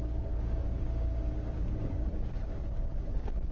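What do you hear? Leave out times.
Semi-truck's diesel engine and road noise heard inside the cab while cruising at highway speed: a steady, loud low rumble with an even engine hum over it.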